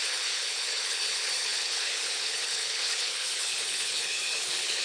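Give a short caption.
A GMC DB305SMS 305 mm sliding mitre saw's 1800 W motor starts and runs at speed while the blade cuts a depth-limited trench across softwood timber.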